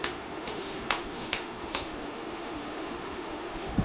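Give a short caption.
Hands massaging and patting a heavily oiled scalp and hair.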